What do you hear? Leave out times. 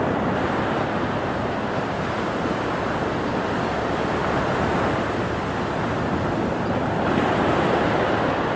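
Gulf surf breaking on the beach.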